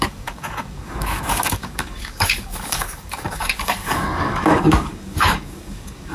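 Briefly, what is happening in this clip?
Clear plastic model-wagon cases being handled and slid into place side by side.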